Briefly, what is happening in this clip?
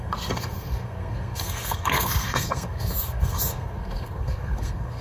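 Pages of a picture book being handled and turned: soft paper rustles.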